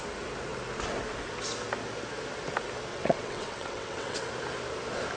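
Steady low room noise in a hangar, with a few faint ticks about midway.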